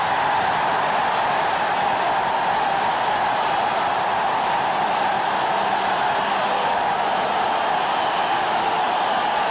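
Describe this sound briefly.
Stadium crowd cheering steadily after a touchdown.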